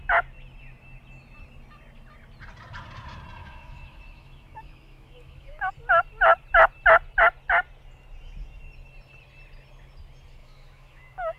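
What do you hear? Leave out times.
Wild turkey gobblers gobbling.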